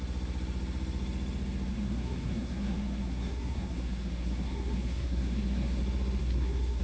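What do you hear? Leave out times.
Kawasaki Ninja 300 parallel-twin engine idling through a Yoshimura aftermarket exhaust, warming up.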